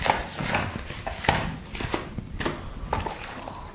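White foam packing end pieces and the plastic wrap of a slim external DVD writer being handled and pulled off by hand: irregular rustling and rubbing with a scatter of sharp clicks.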